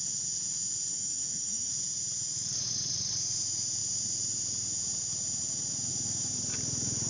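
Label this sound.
cicadas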